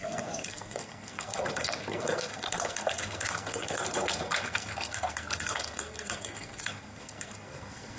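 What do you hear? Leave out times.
Metal spoon stirring beaten eggs and fried courgette slices in a ceramic bowl.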